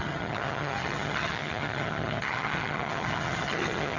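Ice hockey play in an indoor rink: four sharp knocks, each followed by a hissing scrape, over steady arena noise.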